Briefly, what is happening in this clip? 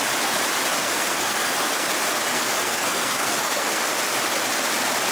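Small waterfall pouring down a rock face and splashing into a pool and over rocks: a steady, even rush of falling water.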